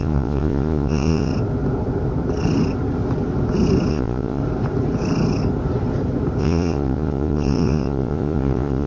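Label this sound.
cat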